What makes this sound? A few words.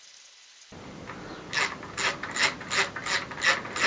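ratchet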